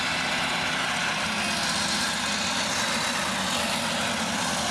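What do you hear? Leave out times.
Claas Jaguar 970 forage harvester chopping maize: its MAN V8 engine runs steadily under load beneath the high whine and hiss of the chopper and crop flow.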